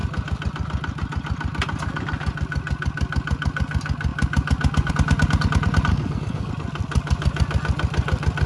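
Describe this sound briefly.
Single-cylinder diesel engine of a two-wheel walking tractor running steadily with a rapid, even beat while it pulls a plow through wet paddy soil.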